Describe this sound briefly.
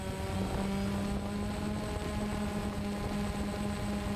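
DJI Phantom quadcopter's motors and propellers running in flight.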